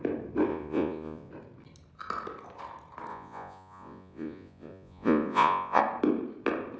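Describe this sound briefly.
Close-miked chewing of hard, crunchy food: crisp crunches come in irregular clusters.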